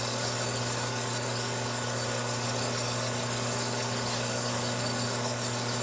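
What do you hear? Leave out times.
Metal lathe running at a steady pitch, its cutting tool taking a facing cut across a 50cc two-stroke four-wheeler cylinder head to make the warped gasket face flat again.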